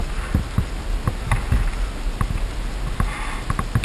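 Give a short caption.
Irregular soft clicks and knocks of a rider's boots and gear as he shuffles around a stopped dirt bike on dry dirt, over a low steady wind rumble on the microphone; the engine is not running.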